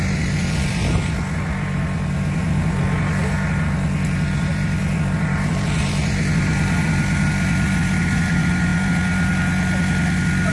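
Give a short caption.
Small engine of a lawn mower running steadily at constant speed: a low, even hum with a thin steady whine above it.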